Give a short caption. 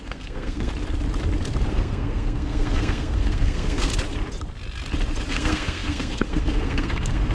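Wind buffeting the camera's microphone as a fat-tyre mountain bike rolls fast down a dirt trail, with tyre noise, rattles and knocks from the bike over bumps, and a steady low hum underneath.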